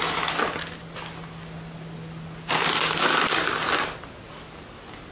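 Plastic bag of shredded cheese crinkling as it is shaken and squeezed over the bowls, in two bouts: one in the first second and a longer one about three seconds in.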